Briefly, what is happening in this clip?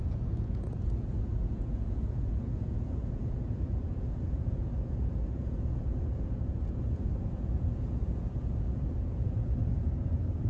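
Steady low rumble of a car cruising at highway speed, heard from inside the cabin, with tyre and road noise to the fore.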